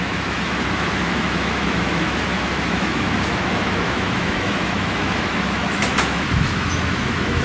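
Steady indoor background noise, a low hum under an even hiss, with a couple of brief clicks about five and a half seconds in.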